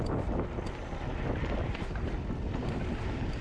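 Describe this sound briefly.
Motocross motorcycle engine running with a low rumble that swells and fades.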